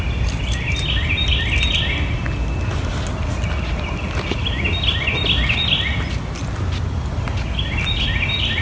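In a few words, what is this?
bird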